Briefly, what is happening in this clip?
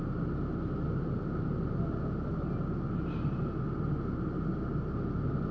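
Drive-through car-wash equipment running, heard from inside a car's cabin: a steady rumble with a constant whine and a spray hiss.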